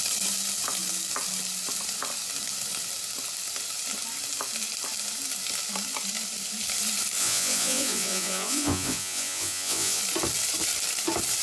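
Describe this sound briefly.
Chopped onion sizzling in hot oil in a stainless steel pot, starting sharply as it is tipped in, while a wooden spoon stirs it with scattered knocks and scrapes against the pot.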